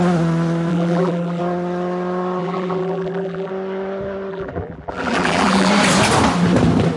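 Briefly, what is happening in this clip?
Rally car passing at speed.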